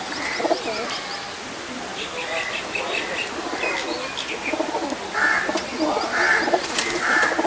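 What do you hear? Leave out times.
Domestic pigeons cooing, several birds calling over and over.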